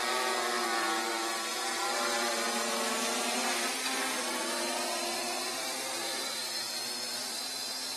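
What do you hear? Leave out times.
Quadcopter's electric motors and propellers buzzing steadily as it descends slowly under autopilot to land. The pitch of the hum wavers as the motors adjust their speed.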